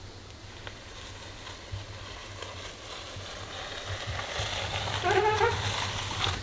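A mini mountain bike's tyres rolling and crunching over a dirt trail, growing louder as the bike comes closer, with a short wavering high-pitched sound about five seconds in.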